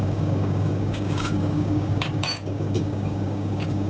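Kitchen handling sounds: a few light clinks and taps of a peanut butter jar and utensils at a bowl, the sharpest about halfway through, over a steady low hum.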